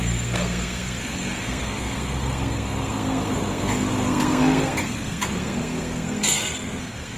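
A motor vehicle engine running nearby over a steady low hum, its pitch and loudness rising to a peak about four and a half seconds in, then fading. A few light clicks and a brief hiss near the end.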